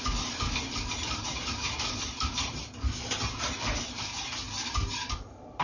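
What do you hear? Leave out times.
Wire whisk scraping quickly and continuously around a stainless steel pot, stirring a thin mixture of sugar, flour and starch so it won't form lumps.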